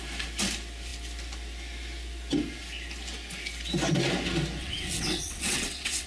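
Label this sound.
hammer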